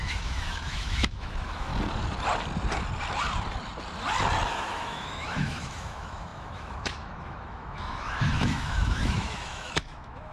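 WLToys 124017 brushless RC car's electric motor whining up and down in pitch as it is driven hard and jumped, with three sharp knocks of the chassis hitting the ground.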